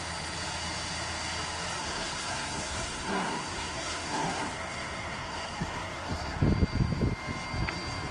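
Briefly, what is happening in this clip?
Steam locomotive 621 venting steam with a loud, steady hiss from its cylinder drain cocks.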